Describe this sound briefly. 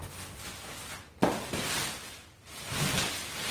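Plastic wrapping and cardboard packing rustling and crinkling in repeated irregular bursts as they are pulled out of a bike's shipping box.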